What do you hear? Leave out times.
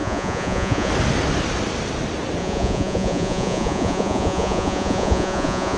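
Surf washing up the beach, with wind buffeting the microphone; a steady noise with no distinct events.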